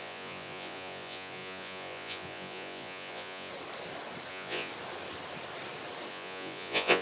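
Light, scattered clicks and taps of small objects being handled in a quiet room, a dozen or so at uneven intervals, with a short cluster of them near the end.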